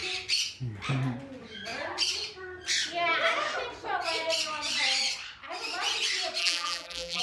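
Macaws squawking, loud calls repeated one after another.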